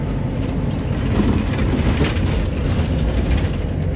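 Motorhome driving slowly over a rough, potholed gravel road: a steady low rumble of engine and tyres, with scattered clicks and rattles as the body shakes.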